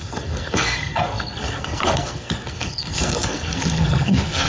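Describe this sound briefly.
Cardboard box being handled and opened with a capuchin monkey clambering on top: scattered knocks, scrapes and rustles of cardboard.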